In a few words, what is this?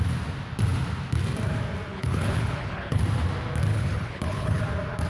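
basketball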